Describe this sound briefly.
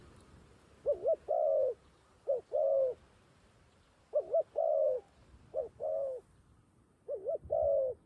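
Spotted dove cooing over and over.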